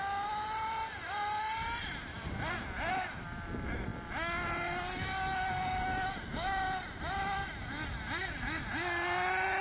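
Thunder Tiger EB4 S3 nitro RC buggy's .28 glow engine revving as it is driven, the pitch rising and falling in quick repeated throttle blips. It holds a long steady high-revving run shortly before the end, then drops away.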